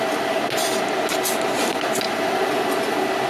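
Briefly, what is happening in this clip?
Bomb release controller's stiff cocking lever being forced by hand: a few faint metal clicks and handling noises from the mechanism.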